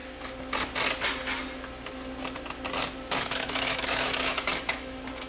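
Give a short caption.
Plastic film crackling and rustling in several bursts as the release liner is peeled back from perforated vinyl window film.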